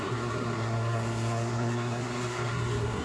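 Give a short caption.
Laser cutter running: a loud, steady machine hum with several held tones.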